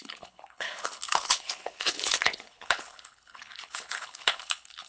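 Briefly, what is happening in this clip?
Clear plastic wrapper of a jelly candy crinkling and tearing as it is peeled open by hand.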